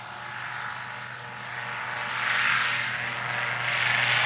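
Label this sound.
airplane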